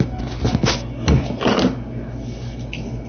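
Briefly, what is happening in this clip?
Handling of small pots and a food packet: scattered small clicks and knocks.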